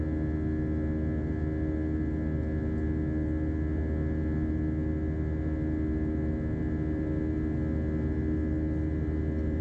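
Steady in-flight cabin drone of an Airbus A320-232 heard from a window seat by the wing. The IAE V2500 turbofans give a constant hum with several steady tones over a low rumble.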